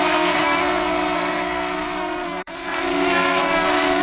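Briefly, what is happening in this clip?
Quadcopter drone's propellers whining in flight: a steady multi-tone buzz that dips briefly in pitch and recovers.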